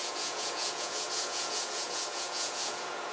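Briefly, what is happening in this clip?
Hand-worked wooden strip rubbed with a steel tool.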